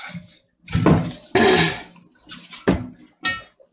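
Kitchen handling noises as a cloth strainer bag is emptied and lifted from a plastic colander on a stainless stock pot. There are a couple of sharp clunks, about one second and three seconds in, with cloth rustling and light clatter between them.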